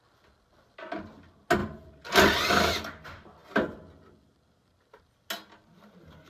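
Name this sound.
impact driver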